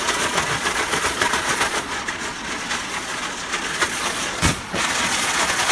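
Hands working a dry spice rub into a raw boneless lamb shoulder, a soft crackly rustle. About four and a half seconds in there is a knock, then louder plastic crinkling as the meat goes into a zip-lock bag.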